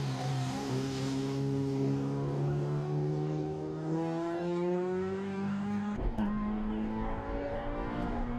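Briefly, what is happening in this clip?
Suzuki Swift rally car's engine at full throttle on gravel. First it comes toward the car-side microphone with a spray of gravel.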